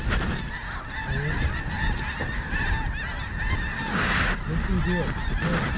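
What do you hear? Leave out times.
A large flock of snow geese calling as it circles low over the decoys.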